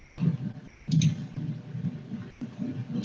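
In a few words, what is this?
clicks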